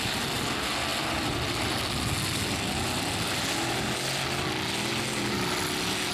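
Several demolition derby pickup trucks' engines running hard together in a steady mass of noise, with engine pitches rising and falling as drivers rev and manoeuvre, mostly in the middle and later part.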